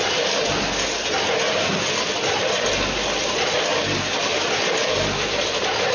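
Multihead combination weigher running with product dropping through its stainless steel hoppers and discharge chute: a steady mechanical noise that swells about once a second as the machine cycles.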